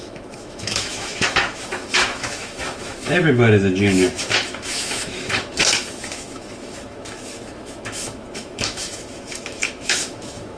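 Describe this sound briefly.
Trading cards and card packs being handled: scattered rustles, slides and sharp clicks.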